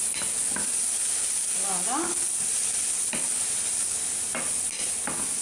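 Sliced green chili peppers sizzling in a frying pan while being stirred with a wooden spoon: a steady high frying hiss, with a few sharp clicks as the spoon strikes the pan.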